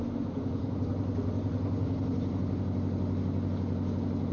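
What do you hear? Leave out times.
Narrow boat's inboard engine running steadily while under way.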